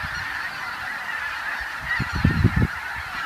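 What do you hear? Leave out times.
A large flock of geese honking in a dense, unbroken clamour. Irregular short low rumbles break in now and then.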